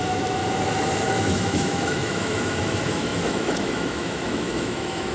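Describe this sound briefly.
JR 313-series electric train pulling along a station platform and accelerating away. The motor whine rises steadily in pitch over the rumble of the wheels and a faint clicking from the rails.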